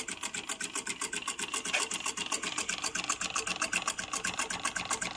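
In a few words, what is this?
Stirling engine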